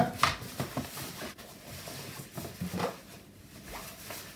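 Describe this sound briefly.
Fabric rustling and a few small knocks as the textile cover of a Bugaboo Lynx bassinet is stretched and its eyelets are pulled over the plastic pegs of the baseboard.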